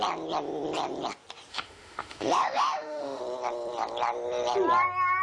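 Domestic cats yowling: a run of short, wavering yowls, then from about four and a half seconds in one long, drawn-out yowl.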